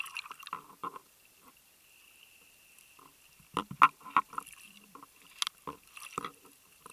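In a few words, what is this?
underwater bubbling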